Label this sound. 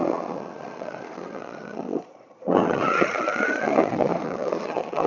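snow blower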